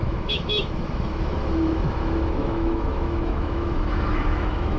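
Steady wind and engine rumble from riding a Honda Supra X125 FI motorcycle, with two short, quick horn beeps about half a second in.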